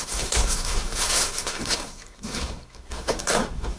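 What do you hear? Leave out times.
A cardboard 2023 Bowman's Best baseball hobby box being handled and opened by hand: irregular rustling and scraping of cardboard and paper, with a couple of sharp taps.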